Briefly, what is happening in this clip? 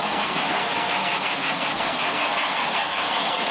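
Lionel O-gauge model train running on three-rail track: the loud, steady rumble and rattle of the freight cars and locomotive, with a regular rhythmic pulse.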